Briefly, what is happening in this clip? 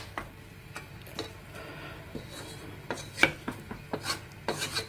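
Wooden spoon stirring a pork stew in a metal pot, scraping and knocking against the pot's sides and rim in irregular clacks, a few of them sharp and loud, over a faint steady low hum.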